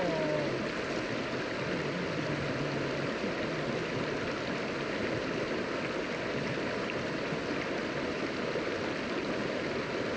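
Shallow river water running steadily over stones, an even rushing.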